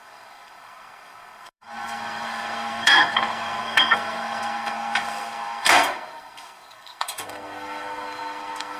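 Microwave oven being loaded and started: a glass bowl of chocolate chips knocks against the inside, the door shuts with a loud clunk, a few clicks from the start button, then the oven runs with a steady hum.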